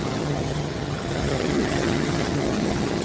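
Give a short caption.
Rough sea surf breaking and washing over the rocks right below, a dense, steady roar of churning water.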